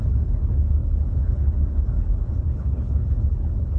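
Steady low hum with a faint hiss over it, with no distinct clicks or knocks.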